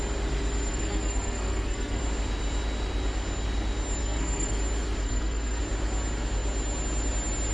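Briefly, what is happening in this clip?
Heavy diesel engines of an asphalt paver and the dump truck feeding it running together in a loud, steady drone.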